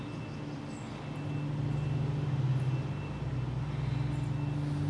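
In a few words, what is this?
engine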